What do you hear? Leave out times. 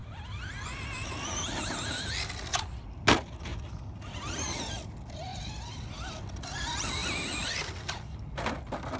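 Traxxas Slash 2WD RC monster truck's brushless motor and geartrain whining, rising and falling in pitch as the throttle is worked. Two sharp knocks.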